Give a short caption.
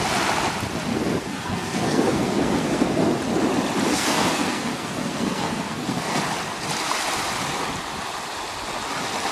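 Small sea waves breaking and washing up a sandy beach in a steady rush, with wind buffeting the microphone.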